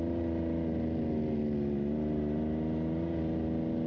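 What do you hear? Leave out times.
Yamaha YXZ1000R side-by-side's turbocharged three-cylinder engine running under light throttle at low speed, its pitch climbing and easing back as the throttle is rolled on and off.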